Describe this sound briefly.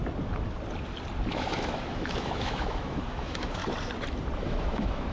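Wind rumbling on the microphone in a fishing kayak, with scattered light clicks and knocks.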